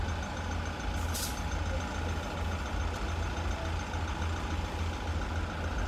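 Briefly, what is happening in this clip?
A train's diesel engine running with a steady low rumble. Compressed air hisses over it.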